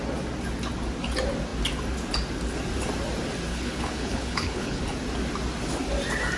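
Close-miked eating sounds: chewing and small wet mouth clicks and smacks as rice and beef are eaten by hand, scattered irregularly over a steady low background rumble.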